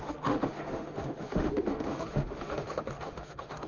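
Cardboard advent calendar box handled and pried at by hand: irregular scraping and rustling of card with several short taps and knocks.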